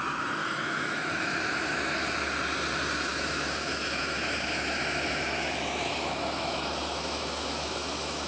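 Radio-controlled Chinook tandem-rotor model helicopter with a Jakadofsky 5000 model jet turbine, turbine whine and rotor noise running steadily as it descends and sets down on the grass; the whine rises in pitch about six seconds in.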